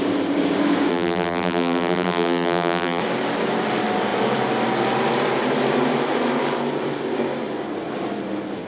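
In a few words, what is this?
race cars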